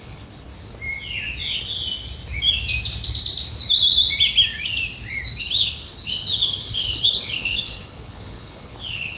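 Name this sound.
songbird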